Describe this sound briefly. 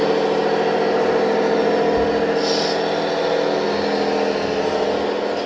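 Radio-controlled scale tractor-trailer truck driving slowly, with a steady engine sound running throughout.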